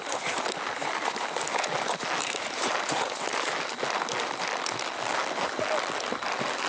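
A horse being ridden along a brushy dirt trail, heard from the saddle: irregular clicks and rustling over a steady noisy background, with no clear rhythm.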